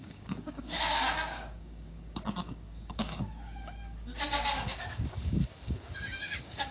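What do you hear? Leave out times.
Goat kids bleating.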